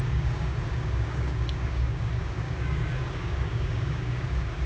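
Steady low rumble with one or two faint ticks.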